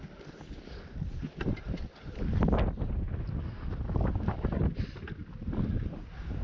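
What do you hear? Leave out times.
Wind buffeting the microphone in gusts.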